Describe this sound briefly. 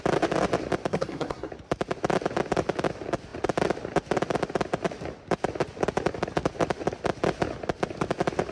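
Fireworks going off in a dense, rapid barrage of bangs and crackling.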